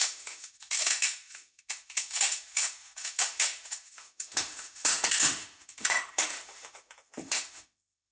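Thin aluminium foil baking cups being handled, crinkling and rattling in quick irregular bursts several times a second, with a few louder, fuller crackles about four and a half to five and a half seconds in.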